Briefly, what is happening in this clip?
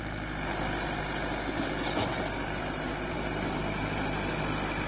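Force Balwan 500 tractor's 2596 cc four-cylinder direct-injection diesel engine running steadily under load as it drives a rotary tiller through dry, cloddy soil.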